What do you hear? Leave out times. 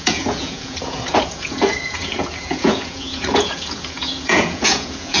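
Irregular knocks and clinks of a utensil against a cooking pot, with wet sounds, as beef pieces go into masala and water.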